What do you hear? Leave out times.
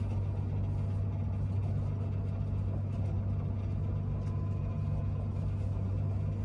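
Passenger train running at speed, heard from inside the carriage.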